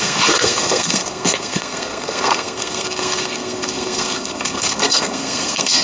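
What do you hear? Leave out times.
Camp cookware being unpacked by hand: a canvas stuff sack rustling and scattered clicks.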